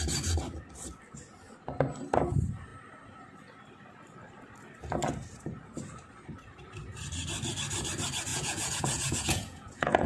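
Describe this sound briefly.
Hacksaw cutting through an LED TV backlight strip held against a block, in two bouts of quick rasping strokes.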